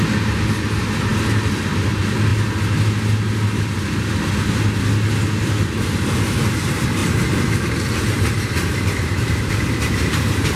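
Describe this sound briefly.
Union Pacific freight train passing close by.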